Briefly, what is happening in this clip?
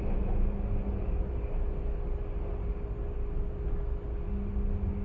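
Vancouver SkyTrain Expo Line car running through a tunnel, heard from inside the car: a continuous rolling rumble of wheels on rail.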